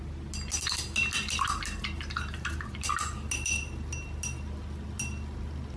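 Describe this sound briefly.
A paintbrush swished in a glass jar of rinse water, clinking against the glass.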